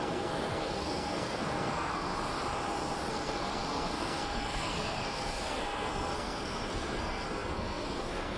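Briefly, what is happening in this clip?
Aircraft engine noise: a loud, even rush with a steady high whine running through it.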